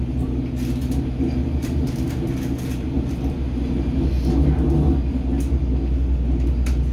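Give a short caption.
Hamburg U-Bahn DT5 train running between stations, heard from inside the car.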